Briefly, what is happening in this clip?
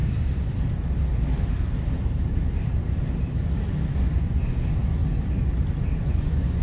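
Steady low rumble and noise aboard a car ferry under way.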